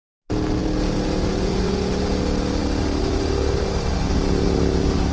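Motorcycle with Meerkat Norton-style exhaust mufflers running at a steady cruise, recorded close to the exhaust pipe, with a lot of wind noise. It cuts in about half a second in, and its pitch shifts slightly partway through.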